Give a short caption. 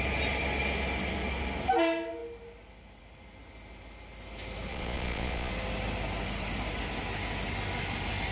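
EMD diesel-electric locomotive engine idling with a steady low rumble.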